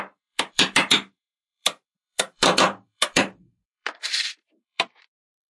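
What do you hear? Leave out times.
Small magnetic balls clicking and snapping together as they are set in place.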